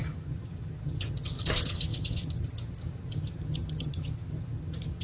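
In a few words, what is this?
dropper bottle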